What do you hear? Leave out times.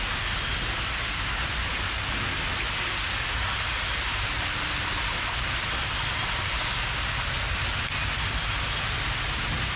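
Steady rushing hiss of a small waterfall.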